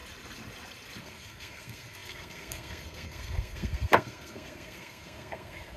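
Soft knocks and one sharp tap about three and a half seconds in as raw lamb and a knife are handled on a wooden cutting board, over a low outdoor rumble of wind on the microphone.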